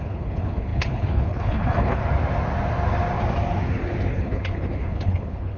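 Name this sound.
road traffic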